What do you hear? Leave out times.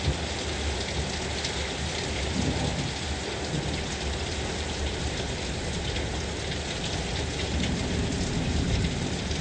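Heavy rain falling steadily.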